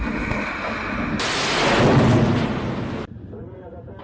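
Missile launching from a warship's deck launcher: the rocket motor's loud roar, which swells sharply about one and a half seconds in and cuts off abruptly a little after three seconds.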